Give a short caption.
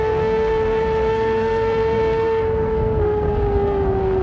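Suzuki GSX-R1000R's inline-four engine running at high revs at speed, with wind rush underneath.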